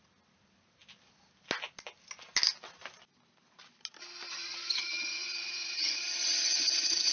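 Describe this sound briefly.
A few sharp metal taps.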